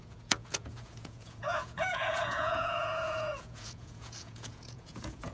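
Two sharp snips of shears cutting through the ribbed plastic vacuum hose, about half a second in. Then a rooster crows once, a single call held for about two seconds.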